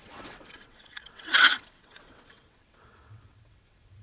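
Handling noise as the angler reaches for the jigging line: a rustle, then a brief loud scrape about one and a half seconds in.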